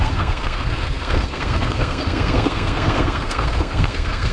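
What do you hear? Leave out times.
Wind buffeting the microphone and a Giant Trance 27.5 mountain bike's tyres rolling over a dirt trail at speed: a constant low rumble under a rushing hiss, with small rattles and knocks from the bumps.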